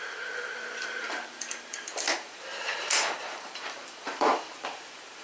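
A few sharp clicks and knocks from a bicycle's rear wheel, sprocket and chain being turned and handled by hand, the loudest about three and four seconds in.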